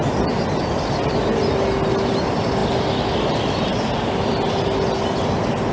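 Low, steady background noise with a faint hum that fades in and out a few times.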